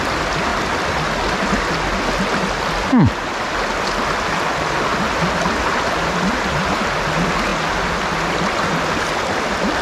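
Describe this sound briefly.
Steady rush of flowing stream water.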